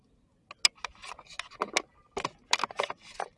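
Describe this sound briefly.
Dry leaves and twigs crackling and rustling as a long-tailed macaque scrabbles through leaf litter with its hands.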